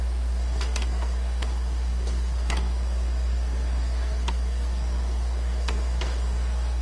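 Steady low electrical hum from a Technics SL-D30 turntable and receiver, with light clicks scattered through it as the automatic tonearm swings over and sets down on the spinning record.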